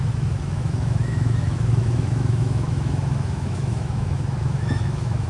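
Steady low engine rumble, with a short high squeak about four and a half seconds in.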